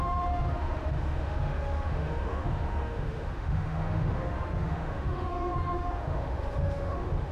all the mornings of the ... - aug 11 2013 sunday 11:11
Maribor, Slovenia, 11 August